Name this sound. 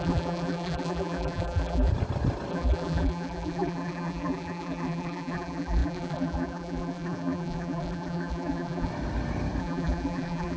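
car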